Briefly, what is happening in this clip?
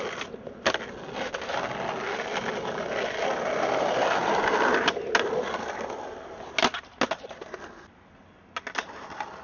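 Skateboard wheels rolling on concrete and asphalt, broken by many sharp clacks and knocks of the wooden board popping and landing.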